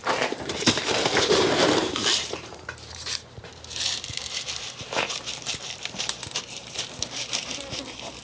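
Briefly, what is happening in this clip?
Salt poured from a plastic container into a striped bass's belly cavity and packed in by hand to cure the fish: a steady gritty crackle of grains.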